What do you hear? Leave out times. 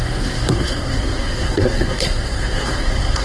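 Plastic container with a snap-on lid being handled: a handful of sharp plastic clicks and knocks as the lid is taken off and pressed back on, over a steady low hum.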